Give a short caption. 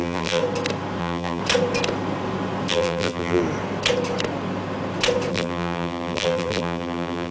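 INTRAcel fractional radiofrequency microneedling handpiece firing shot after shot.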